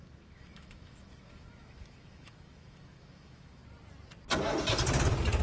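A low steady rumble, then a diesel tractor engine starts suddenly about four seconds in and runs loudly with a fast, even knocking clatter.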